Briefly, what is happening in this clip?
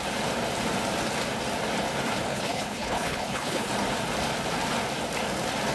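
Steady heavy rain falling on a campervan's roof and windows: a dense, even hiss made of countless small drop hits.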